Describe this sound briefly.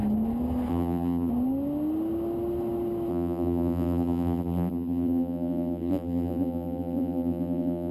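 Lexus IS300 (SXE10) drift car's engine heard from inside the cabin, loud, its revs climbing and falling again and again as the throttle is worked through the corners.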